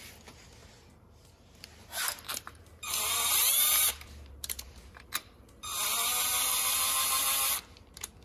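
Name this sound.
impact driver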